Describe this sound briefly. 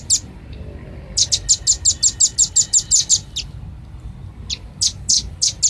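Velvet-fronted nuthatch calls played as a lure track.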